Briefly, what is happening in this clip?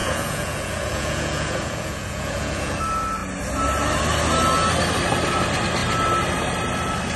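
Heavy diesel earthmoving machinery running steadily.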